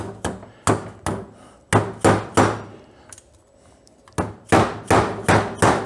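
A mallet taps the end of a screwdriver set against a brake pad retaining pin in a 1982 Honda GL1100 Gold Wing rear brake caliper, to drive the pin out. It makes a string of sharp metallic taps, stops for about a second and a half midway, then gives a quicker run of taps near the end.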